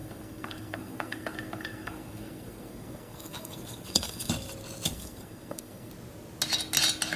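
Glass bowls and kitchen utensils clinking and being set down on a counter: scattered light taps, then a few sharp knocks, one of them ringing briefly, a quick cluster of clinks, and a softer knock near the end.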